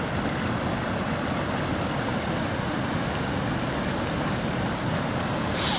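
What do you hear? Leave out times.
River rapids rushing steadily around the waders.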